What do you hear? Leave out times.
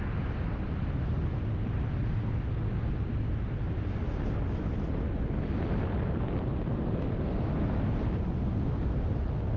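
Steady, loud rush of wind over the microphone from air streaming past a BASE jumper in flight.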